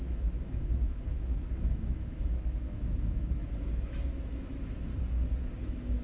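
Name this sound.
light rail train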